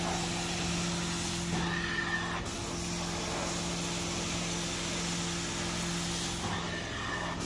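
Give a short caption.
Carpet-extraction stair tool on a vacuum hose being worked over carpeted stair treads.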